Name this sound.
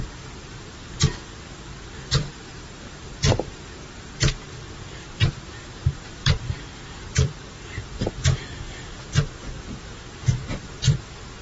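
slime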